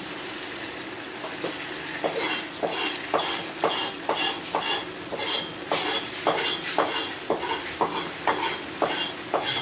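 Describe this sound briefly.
Chicken pieces deep-frying in oil in a nonstick pan, a steady sizzle, with metal tongs clicking against the pan as the pieces are turned.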